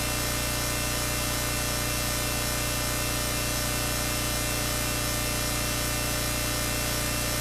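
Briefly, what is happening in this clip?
Steady electrical mains hum with a faint hiss behind it, unchanging throughout, with no other sound.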